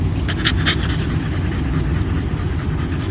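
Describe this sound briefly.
Micro exotic bully dog panting steadily with its mouth open.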